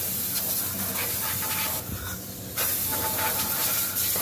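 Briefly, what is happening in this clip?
Compressed-air blow gun with a long nozzle hissing steadily as it blows dust out of an electric forklift's controller compartment and drive motor, with a few brief breaks where the air is cut off.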